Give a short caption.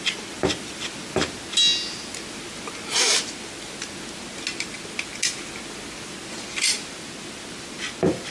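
Steel locking pliers (mole grips) being handled and adjusted.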